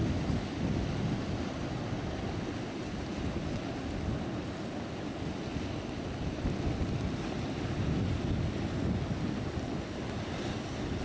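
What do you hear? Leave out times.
Steady rushing roar of a muddy river in flood.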